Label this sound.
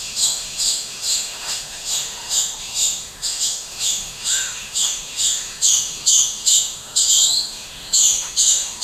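bird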